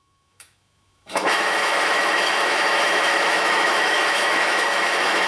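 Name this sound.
snow cone machine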